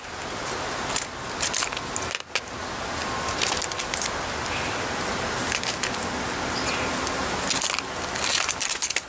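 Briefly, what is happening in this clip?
Blue jay pecking and picking at sunflower seeds and peanuts in a feeder dish.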